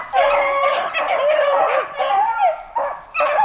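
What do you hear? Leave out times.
A pack of beagles baying on a rabbit's trail: several dogs calling at once, long rising-and-falling howls mixed with shorter barks.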